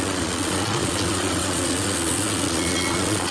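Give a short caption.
Soil being loaded into a yellow plastic toy dump truck's bed: a steady mechanical hum throughout.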